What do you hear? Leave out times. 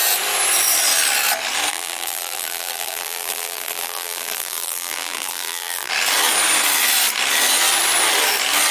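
Handheld angle grinder with an abrasive disc grinding a spring-steel knife blank, showering sparks.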